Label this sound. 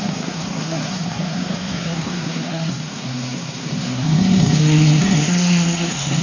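engine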